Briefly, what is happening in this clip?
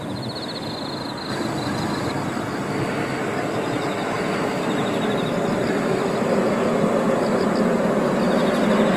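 An approaching Shinkansen made up of an E5-series and an E6-series train coupled together (Hayabusa–Komachi).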